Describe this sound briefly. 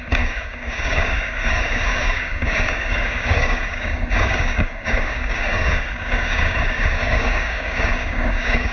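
Dog sled running along a snowy trail: a steady scraping hiss from the runners over the snow, with frequent knocks and rattles and a low rumble as the sled bumps along.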